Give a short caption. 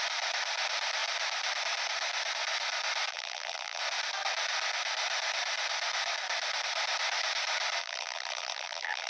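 P-SB7 spirit box sweeping through the radio band, giving a steady hiss of static from its small speaker.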